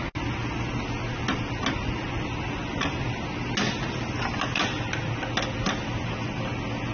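Scattered light clicks and taps of a screwdriver working a screw out of the plastic unit cover of a Ricoh MP C300 copier, about a dozen at uneven intervals, over a steady low hum.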